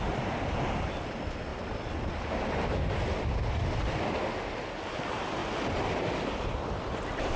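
Wind gusting across the microphone, rumbling as it rises and falls, over the steady wash of sea waves.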